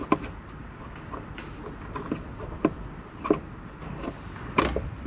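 Wire cutters snipping through the individual wires of a wiring-harness plug: several sharp clicks spaced about a second apart, the loudest right at the start.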